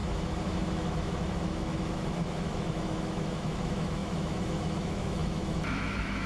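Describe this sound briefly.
Military helicopter's engine and rotor noise heard from inside the open cabin in low flight, a steady drone.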